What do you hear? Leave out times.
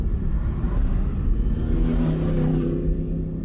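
Car road noise on a highway.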